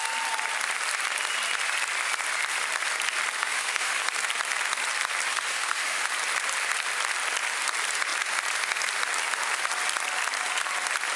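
Large audience giving a standing ovation: dense, steady applause of hundreds of hands clapping.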